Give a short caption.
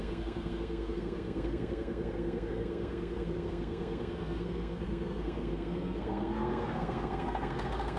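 Yamaha YZF-R1 superbike's inline-four engine running in the pits, idling steadily.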